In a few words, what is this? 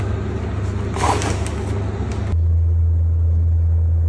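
cardboard box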